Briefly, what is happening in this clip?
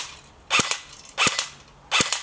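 Battery-powered airsoft AK-74 replica firing single shots.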